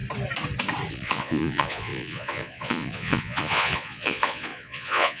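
A cleaver chopping a spotted grouper on a wooden log block: a run of sharp, irregular knocks, several a second, as the blade strikes through the fish into the wood.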